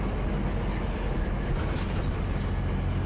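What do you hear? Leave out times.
Scania DC9 diesel engine of a Scania N230UD double-decker bus, heard from the upper deck while the bus is driving. Its low note changes a few times.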